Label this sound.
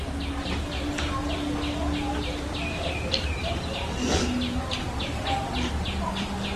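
chirping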